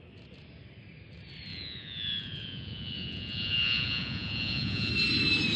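Military fighter jet approaching and passing overhead: a rising roar with a high engine whine that slowly falls in pitch, then drops sharply near the end as the jet goes by.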